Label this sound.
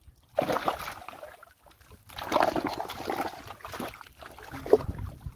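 water splash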